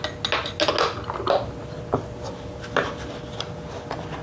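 Light metal clinks and taps of a 5/16 open-end wrench against the spindle and pad of an air dual-action sander as the sanding pad is being loosened. There is a quick run of clinks in the first second and a half, then a few spaced single taps.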